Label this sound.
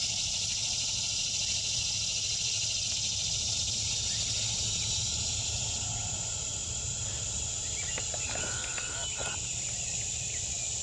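insects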